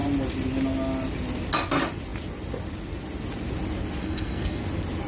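Cheese-topped burger patties sizzling steadily on a flat-top griddle, with two sharp clicks about one and a half seconds in.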